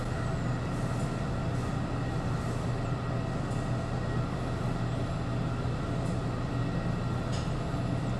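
Steady low hum with a soft hiss of background room noise, unchanging throughout.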